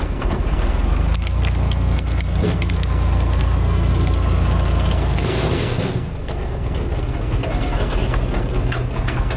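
Tractor-driven screw-cone log splitter boring into a log over the steady drone of the tractor, the wood cracking and splintering. About five and a half seconds in there is a loud crashing burst and the deep drone eases off: the splitter's cone shaft snaps.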